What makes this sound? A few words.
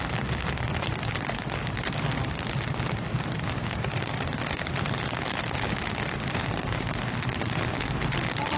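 rain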